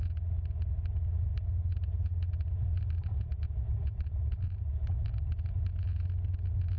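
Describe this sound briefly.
Polaris 570 ATV's single-cylinder engine running steadily under way, a heavy low rumble, with tyres on gravel and frequent small clicks and rattles throughout.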